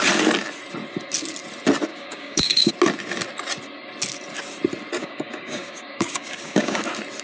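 Small pieces of costume jewelry, metal earrings and glass-bead pieces, clinking and jangling as they are taken out of the box and dropped onto a pile. The clicks come irregularly, with a few louder clinks among softer ones.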